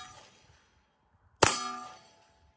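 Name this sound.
gunshot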